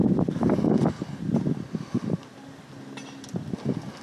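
Wind buffeting the microphone in gusts, strong for about the first two seconds and then easing off to a quieter background with a faint low hum.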